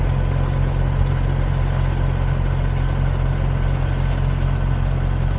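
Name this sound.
vehicle engine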